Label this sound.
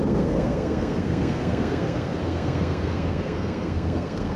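ocean surf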